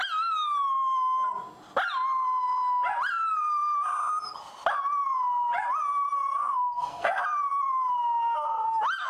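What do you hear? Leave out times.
Scottish terrier howling.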